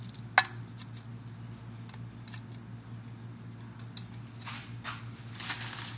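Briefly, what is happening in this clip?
Kitchen handling sounds while a ham is dressed with pineapple rings.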